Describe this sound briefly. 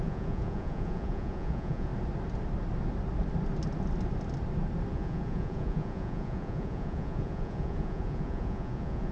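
Steady drone of a lorry's engine and road noise heard inside the cab while cruising on a motorway, with a few faint ticks now and then.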